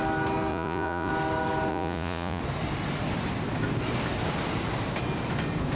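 A locomotive horn sounds a chord of several steady notes and cuts off about two seconds in, over the continuous rumble and clickety-clack of pipe-loaded flatcars rolling past on the rails.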